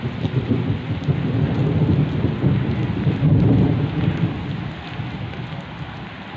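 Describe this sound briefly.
Steady rain falling on a brick rooftop, with a few sharp drop taps.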